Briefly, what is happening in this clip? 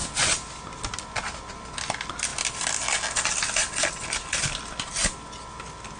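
Hands handling small die-cast toy cars on a tabletop: scattered light clicks of metal bodies and plastic wheels, with rustling of card.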